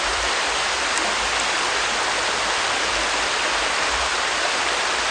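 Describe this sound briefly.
Steady rush of flowing river water, with some low rumble underneath.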